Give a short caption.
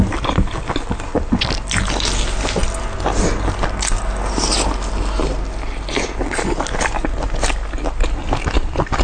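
Close-miked biting and chewing of large baked stuffed buns with a golden crust: a dense run of short sharp clicks and crunches from the crust and filling, with wet mouth sounds.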